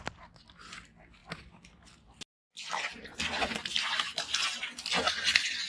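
Great Dane drinking from a running outdoor spigot, lapping and biting at the stream, with water splashing; this starts about a third of the way in and is the loudest sound. Before it come a few faint steps on dry leaf litter.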